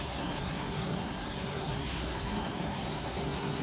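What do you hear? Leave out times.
Conveyor tunnel oven for mug dye-sublimation, running with a steady mechanical hum and whir.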